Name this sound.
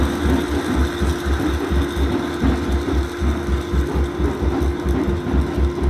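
pulse motor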